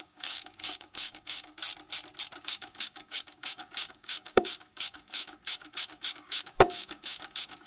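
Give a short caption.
Socket ratchet wrench clicking as it turns the bolt on the brake hose bracket of a Toyota Camry's rear strut.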